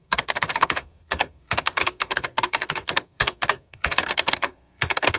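Keyboard typing: quick runs of key clicks broken by short pauses, the typing sound that goes with captions appearing letter by letter.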